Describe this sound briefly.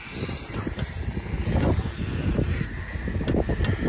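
Air hissing steadily out of an off-road truck tyre through an automatic tyre deflator as the tyre is aired down.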